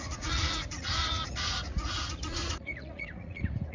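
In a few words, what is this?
waterfowl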